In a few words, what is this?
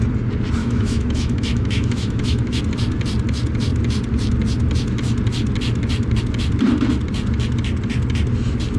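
spray bottle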